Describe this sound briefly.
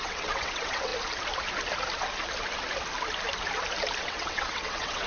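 Bamboo water fountain: a steady trickle of water splashing into a pool, with many small drips and splashes throughout.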